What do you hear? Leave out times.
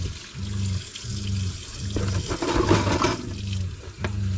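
Water running through a drinking-water filter system into a container.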